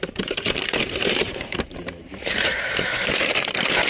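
Brown kraft paper bag crinkling and rustling as hands handle it and put something into it, in two bouts of crackling, the second longer and louder.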